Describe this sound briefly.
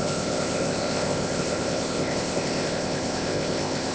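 5-axis CNC machining centre running: a steady machine hum with a high hiss.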